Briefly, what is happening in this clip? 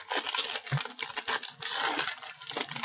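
Crinkling and rustling of wrapping and cardboard as a box of baseball cards is opened by hand, with scattered clicks and taps.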